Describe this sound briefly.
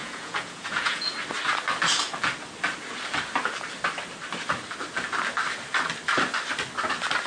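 Several puppies' claws clicking and pattering irregularly on a hard wood-effect floor as they walk and scamper about.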